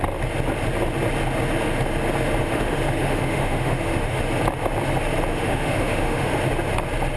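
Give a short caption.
Stock Mazda Miata's four-cylinder engine running at low revs.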